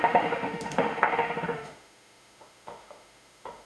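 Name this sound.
hookah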